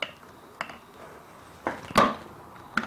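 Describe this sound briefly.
Sharp metal clunks and clicks, about six in all, as a Kawasaki KX250's clutch basket is worked by hand on its shaft in the open crankcase.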